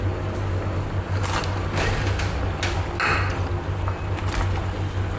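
Light clinks and taps of dishes against a stone-coated cooking pot as chopped vegetables and tempeh are tipped in, with one sharp clink a little past halfway. A low steady hum runs underneath.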